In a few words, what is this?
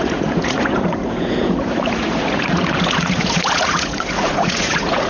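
water lapping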